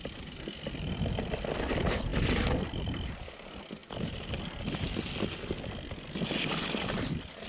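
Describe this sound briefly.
Mountain bike riding down a forest dirt singletrack: tyres rolling over dirt and roots, with scattered knocks and rattles from the bike over bumps. Wind buffets the camera microphone throughout.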